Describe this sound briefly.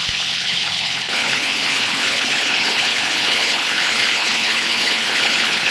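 Corded electric jigsaw running steadily as it cuts through a plywood panel, its blade's reciprocating buzz over the motor's whine.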